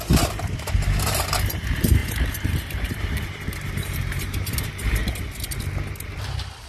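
Engine running steadily, with irregular knocks and clacks over it.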